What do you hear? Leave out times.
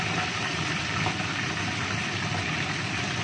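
Whole tilapia frying in hot oil in a frying pan.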